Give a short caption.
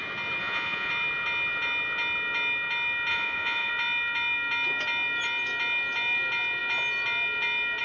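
Railroad grade crossing bells ringing steadily with the gates down.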